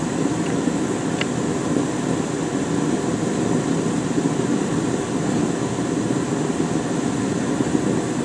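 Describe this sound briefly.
Gas burner flame burning steadily with a low rushing noise.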